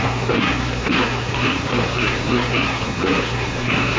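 Close-up chewing of crisp, firm butter cookies: faint, irregular crunches, roughly two to three a second.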